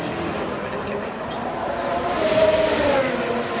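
Formula One cars passing on the circuit, their 1.6-litre turbocharged V6 engines sounding a pitch that falls as each car goes by. The loudest pass comes a little past halfway.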